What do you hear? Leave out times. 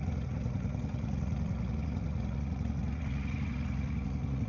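Benelli Patagonian Eagle 250 V-twin idling steadily, loud through a split left-and-right exhaust.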